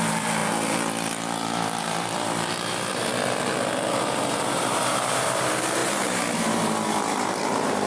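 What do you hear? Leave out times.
Several winged champ karts racing on a dirt oval, their engines buzzing and their pitch rising and falling again and again as they come off the turns and pass.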